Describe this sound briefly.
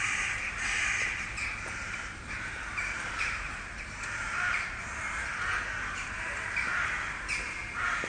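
A large flock of corvids calling all at once: a dense, unbroken chatter of many overlapping caws.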